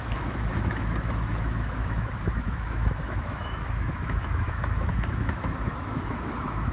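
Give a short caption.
Ride-on miniature railway train running along its narrow-gauge track, heard from a passenger car: a steady low rumble of wheels on rail with scattered light clicks.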